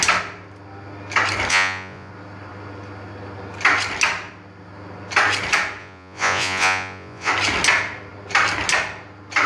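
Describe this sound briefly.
Brush tufting machine inserting bristle tufts into a wooden brush block.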